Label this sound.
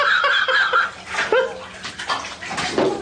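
water splashing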